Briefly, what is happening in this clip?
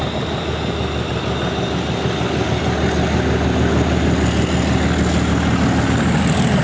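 Rail noise of a train approaching and growing louder.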